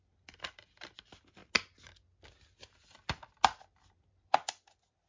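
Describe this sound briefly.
Metal 4K steelbook case being handled: clicks, taps and scraping as the case is snapped shut and knocked against a metal box, with a few sharp clicks among the rustling.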